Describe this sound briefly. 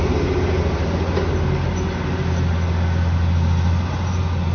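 BD65 crawler bulldozer's diesel engine running steadily under load as it pushes earth, a low, constant drone.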